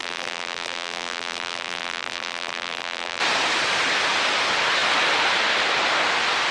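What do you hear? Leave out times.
Steady rushing hiss recorded by the Qu8K amateur rocket's onboard camera at high altitude, easing slightly over time.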